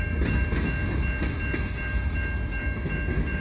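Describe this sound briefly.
Slow freight train cars rolling past, with a steady low rumble and wheel clatter over the rails. Steady high-pitched tones ring throughout.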